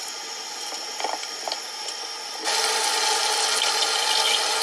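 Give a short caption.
Bathroom tap running into a sink, the water splashing over hands and a wrist being rinsed.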